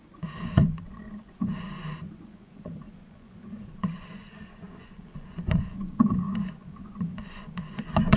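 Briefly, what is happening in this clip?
Water lapping and splashing against the hull of a Buccaneer 18 sailing dinghy under sail, with scattered sharp knocks and thumps from the boat.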